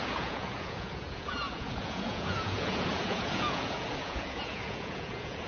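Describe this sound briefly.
Sea waves breaking and washing up a pebble beach.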